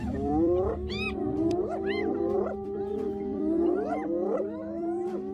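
A pack of spotted hyenas calling excitedly as they mob a lion: many overlapping calls that glide up and down in pitch, several a second, with no pause.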